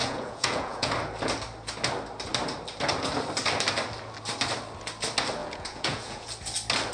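Irregular clattering and knocking, a few times a second, of things being rummaged through and handled, over a steady low hum.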